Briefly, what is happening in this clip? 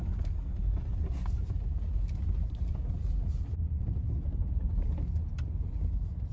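Car driving on a rough gravel road, heard from inside the cabin: a steady low rumble of tyres and engine, with a few faint clicks.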